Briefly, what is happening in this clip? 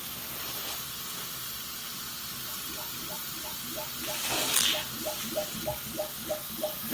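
Soap-soaked sponge squeezed and kneaded by hand in a sink full of suds under a running tap: wet squishing of foam over the steady hiss of the tap.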